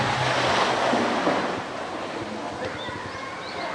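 Pool water splashing and sloshing after a large ball toy is thrown in, loud at first and settling after about two seconds.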